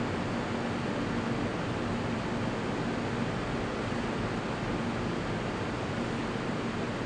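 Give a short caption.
Steady fan noise: an even whooshing hiss with a faint low hum.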